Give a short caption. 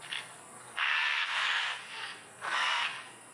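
Scarlet macaws calling.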